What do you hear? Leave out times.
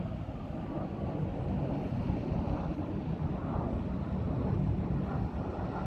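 Jet engines of twin-engine airliners flying overhead: a steady, loud, deep rumble.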